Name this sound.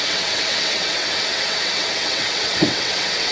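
hiss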